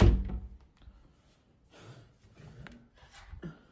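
A door pushed shut: a sharp click and a heavy thud right at the start, then faint handling rustles and a few light taps.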